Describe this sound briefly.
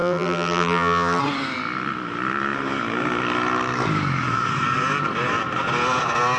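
Several motocross bikes revving hard and passing one after another, engine pitch climbing and dropping with throttle, over a steady high engine note from bikes farther around the track.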